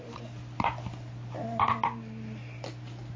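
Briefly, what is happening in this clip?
Five short, sharp clicks or pops.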